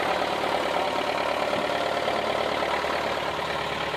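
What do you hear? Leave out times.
Hose spraying water onto a steel ship's deck, a steady hiss with a few knocks.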